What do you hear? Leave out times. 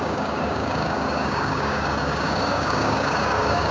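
Helicopter's rotor and engines running loud and steady at close range as it comes down and sets onto a ship's deck.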